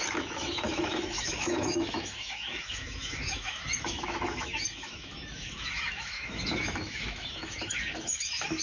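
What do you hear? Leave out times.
Caique parrot knocking and shoving plastic jugs about on a wire cage top: irregular knocks and scrapes, a few louder thumps among them, with birds chirping.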